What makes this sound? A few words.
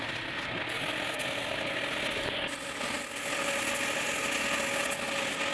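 spray gun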